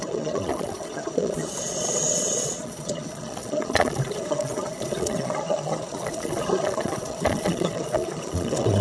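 Underwater water noise picked up by a diver's camera: a steady rushing and bubbling with scattered clicks, a brief hiss about one and a half seconds in, and a low rumble near the end, the loudest moment.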